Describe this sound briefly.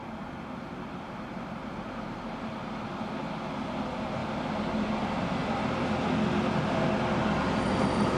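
TransPennine Express Class 185 diesel multiple unit approaching on the line, its underfloor diesel engine and wheels on the rails growing steadily louder throughout.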